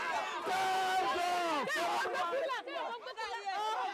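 A crowd of men and women shouting and calling out over one another, loud and excited, while one voice urges them to be patient.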